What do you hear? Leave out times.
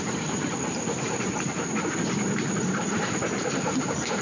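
Dogs panting, with a few faint clicks and a steady high-pitched whine in the background.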